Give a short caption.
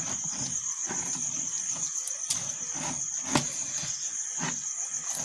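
Water sloshing and splashing as a large catfish is slid into a water-filled plastic jerry can, with knocks of handling against the plastic.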